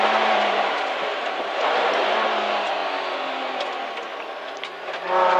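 Rally car's engine and tyre/road noise heard from inside the cabin, the engine note wavering as the car works through a chicane and the overall sound gradually getting quieter. A voice starts again just at the end.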